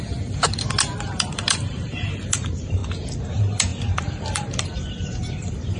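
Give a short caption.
Baby macaque suckling milk from a plastic feeding bottle.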